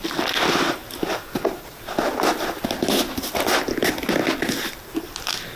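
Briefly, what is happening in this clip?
Irregular crunching, crackling and clicking of a leather boot being gripped, flexed and worked by hand.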